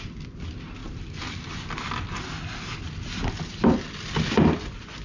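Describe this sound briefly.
Monitor unboxing: plastic wrap rustling and polystyrene foam packing being handled.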